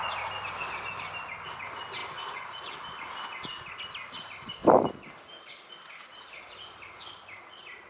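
A bird calling over and over: a short, high, falling note repeated steadily about two to three times a second. A brief louder sound breaks in a little past halfway.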